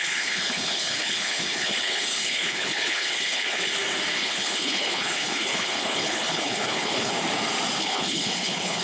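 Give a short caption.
F-16 Fighting Falcon's jet engine running at taxi power as the fighter rolls past, a steady rushing noise with high whistling tones over it.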